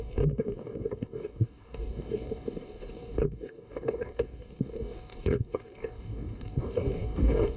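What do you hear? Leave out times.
Underwater sound heard through an action camera's waterproof housing: a muffled, low rumble of water movement with many scattered sharp clicks and knocks, and a faint steady tone.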